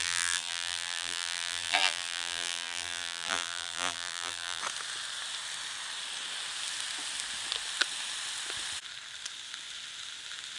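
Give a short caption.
Slices of pork neck sizzling as they fry in a hot pan, a steady hiss with a few sharp clicks and taps from tongs.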